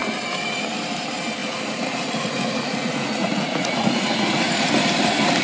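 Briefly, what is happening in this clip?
A child's battery-powered ride-on toy car running, with a wavering whine from its motor and drive.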